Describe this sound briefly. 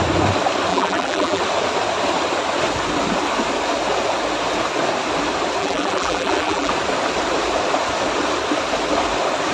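Small rocky stream rushing and splashing steadily over a low cascade.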